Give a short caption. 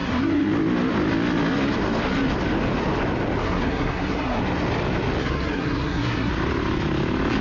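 Motocross dirt bike engine heard from on board while riding a track, revving up and down over and over as the rider accelerates, shifts and backs off.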